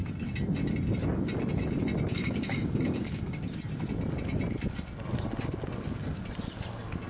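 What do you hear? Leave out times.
Bicycle being ridden over asphalt: tyres rolling on the pavement with a steady clatter of rattles and knocks from the bike and the handheld camera.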